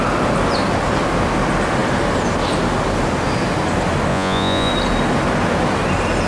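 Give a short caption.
Birds chirping over a steady outdoor background noise: many short, high chirps scattered through.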